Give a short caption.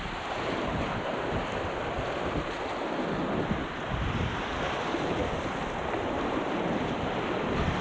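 Whitewater rapids rushing and splashing around a small inflatable packraft, with wind buffeting the microphone in low rumbles.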